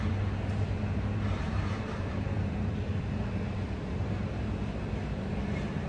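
Passenger coaches of a locomotive-hauled train rolling slowly past a station platform: a steady rumble with a constant low hum.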